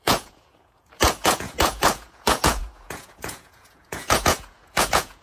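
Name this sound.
handgun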